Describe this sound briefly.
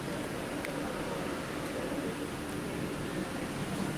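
Steady road-vehicle noise with a low rumble running throughout, with faint voices in the background.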